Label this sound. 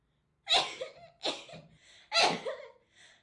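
sneeze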